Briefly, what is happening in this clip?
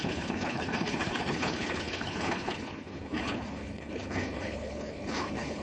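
Steady low diesel engine rumble of heavy construction machinery on a building site.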